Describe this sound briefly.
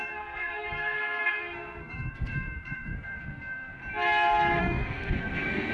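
Eastbound BNSF freight train locomotive sounding its horn in several blasts as it approaches.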